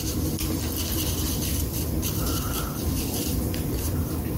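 Small paintbrush dabbing and scrubbing paint into the edges of primed MDF letters: a faint, soft scratching of bristles on the board.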